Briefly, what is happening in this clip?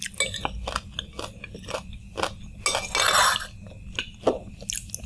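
Close-miked chewing and wet mouth sounds of a man eating spoonfuls of street food, with a metal spoon clicking and scraping against a ceramic plate. There are many short clicks.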